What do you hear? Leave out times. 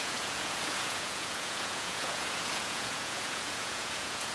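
Steady rush of a fast-flowing shallow river, with water churning and splashing around wading elephants.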